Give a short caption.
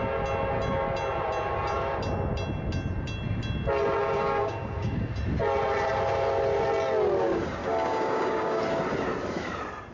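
A diesel passenger locomotive's air horn blowing the grade-crossing signal, long, long, short, long, as the train approaches.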